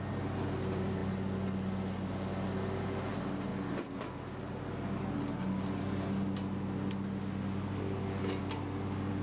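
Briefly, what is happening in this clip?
Husqvarna YTH22V46 lawn tractor's V-twin engine running steadily while its mower deck cuts through tall grass and ferns.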